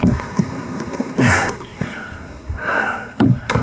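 About four hollow knocks and thumps on the plastic hull of a Kayaks2fish NEXTGEN 11.5 pedal kayak as the paddle is handled and the seated paddler shifts his weight. The sharpest two come close together about three and a half seconds in.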